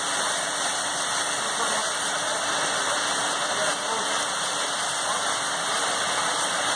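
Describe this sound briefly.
Air casters hissing steadily as compressed air escapes from under their pads, floating a large cabin cruiser on a film of air across a concrete floor.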